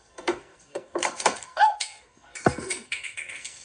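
Bottles and containers knocking and clattering as they are handled on a refrigerator's door shelves: a string of short knocks, with one heavier thump a little under three seconds in.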